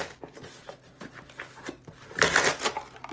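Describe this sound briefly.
A corrugated cardboard box being ripped open by hand: a series of tearing rips with crinkling between them.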